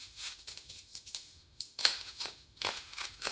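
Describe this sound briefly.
Small plastic zip bags of square diamond-painting drills being handled and set down, making irregular light crinkles and clicks.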